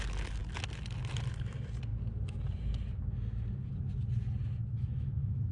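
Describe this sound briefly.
A low, steady mechanical rumble that swells louder a few times, with scattered small scrapes and clicks of hand work on metal parts.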